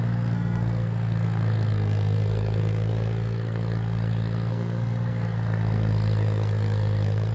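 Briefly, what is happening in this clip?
Old tractor's engine running as it is driven and manoeuvred on snow.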